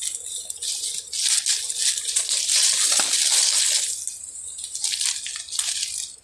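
Mesh sack and dry leaves rustling and crinkling as a snake is worked into the sack by hand, loudest through the middle, with a sharp tick about two seconds in.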